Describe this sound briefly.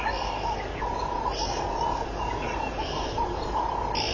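Outdoor wildlife calls: a steady, pulsing chorus around one pitch with scattered higher bird-like chirps over it.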